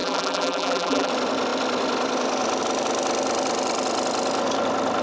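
Craftsman scroll saw running steadily, its blade cutting a display hole through a plastic project-box cover.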